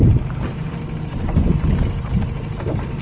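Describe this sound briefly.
Boat's outboard motor running steadily at low speed, a constant low hum, with irregular gusts of wind buffeting the microphone.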